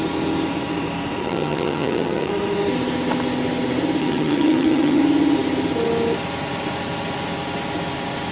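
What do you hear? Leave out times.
Wanhao Duplicator 4 3D printer running a print: its stepper motors whine in tones that jump from pitch to pitch as the print head moves, over a steady fan hum.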